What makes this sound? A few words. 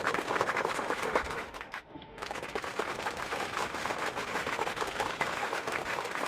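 applause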